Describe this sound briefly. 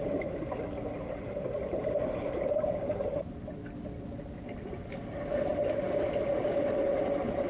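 Muffled underwater sound in a swimming pool: swimmers with fins churning the water and bubbling, over a steady hum.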